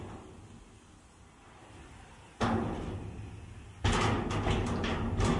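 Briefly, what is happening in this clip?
Torch-cut corrugated steel panel of a shipping container being struck to knock it loose: a few metal knocks.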